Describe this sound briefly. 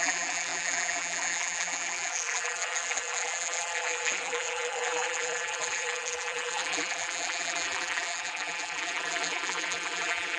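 Electric drill clamped upright in a drill stand, running a sandpaper drum as board edges are sanded on it. The motor runs steadily, its pitch shifting a little now and then as the work is pressed against the drum.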